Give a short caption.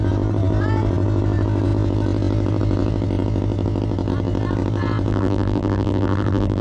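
Motorized bangka outrigger boat's engine running steadily at a constant speed.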